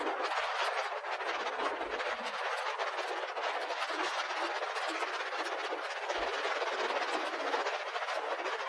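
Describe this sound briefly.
Seawater rushing and splashing in churning foam.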